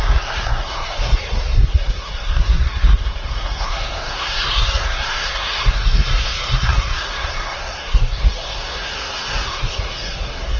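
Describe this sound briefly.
Jet engines of an Airbus A320-family airliner running at low taxi power as it rolls past: a steady jet whine and hiss over a low, uneven rumble.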